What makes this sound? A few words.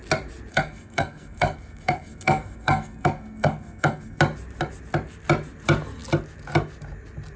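knife cutting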